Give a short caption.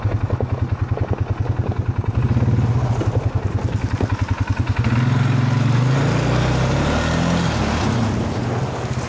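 Polaris 570's single-cylinder engine running steadily as the machine travels along the trail.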